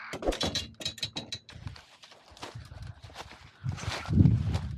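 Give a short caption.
Radio-telemetry receiver giving a steady hiss of static with no beacon beeps.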